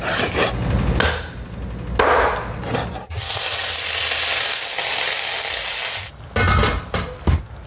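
A cleaver chopping raw chicken on a wooden chopping block, two sharp chops about a second apart. Then food tipped into hot oil in a wok sizzles steadily for about three seconds, and near the end a ladle knocks against a metal soup pot.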